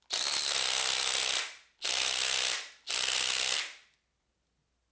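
Power impact wrench hammering in three bursts, a long one and then two short ones, running a nut on a hydraulic pump gear up to 37 foot-pounds.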